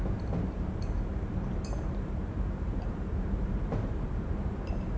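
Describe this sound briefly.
Drinking water from a glass: swallows, with a few small clinks of the glass.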